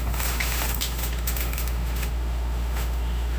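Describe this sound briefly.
Small handling noises of packing a parcel, crinkles and clicks of a paper receipt, a plastic mailer bag and clear tape, over a steady low hum.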